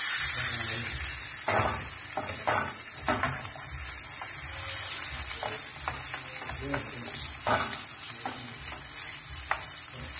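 Chopped onion and a bacon-wrapped pork loin medallion sizzling in olive oil in a non-stick frying pan, loudest as the meat has just gone in and easing to a steadier sizzle. A wooden spoon knocks against the pan now and then.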